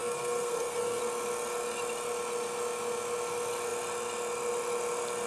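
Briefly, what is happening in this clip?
Small electric whisk motor running at a steady pitch as it beats eggs and sugar in a glass bowl.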